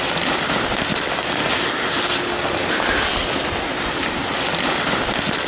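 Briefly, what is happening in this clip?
Footsteps through tall dry grass and weeds.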